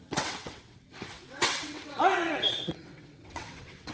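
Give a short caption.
Badminton racquets striking the shuttlecock back and forth in a rally.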